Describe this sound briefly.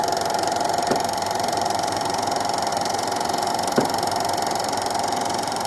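Eumig 8 mm film projector running: a steady mechanical whirr of its motor, cooling fan and film drive.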